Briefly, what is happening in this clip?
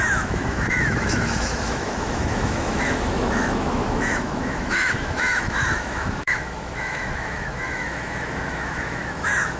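Wild birds calling at a wetland. First a faint steady high whine with two runs of short, quick chirps.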